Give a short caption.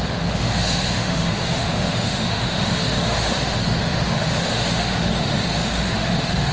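Helicopter running on the helipad with its rotor turning, warming up before lift-off: a steady, loud mix of rotor and engine noise.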